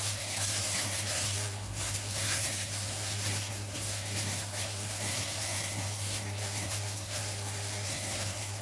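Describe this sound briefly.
Steady low hum with faint, irregular handling noises: onion rings being laid by hand into a ceramic baking dish, hands in plastic gloves.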